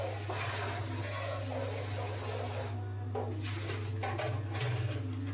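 Steady low hum, with several light knocks and clicks in the second half, the loudest just before the end.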